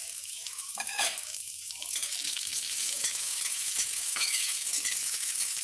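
Chopped onion and garlic sizzling in hot oil in a metal pan while a metal spoon scrapes and clicks against the pan as they are stirred. The sizzle grows louder about one and a half seconds in.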